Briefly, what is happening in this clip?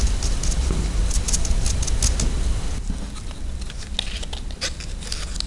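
Sandpaper worked by hand over wood filler on a wooden door, in quick back-and-forth rubbing strokes.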